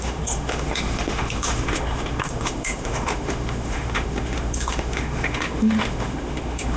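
A person chewing strawberry mochi (glutinous rice cake with a whole strawberry) with the mouth closed: faint, irregular soft clicks and wet smacks, a handful a little louder than the rest.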